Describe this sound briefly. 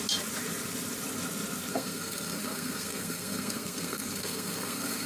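Raw duck pieces sizzling as they go into hot oil and fried onion-spice paste in an aluminium pot, a steady frying hiss.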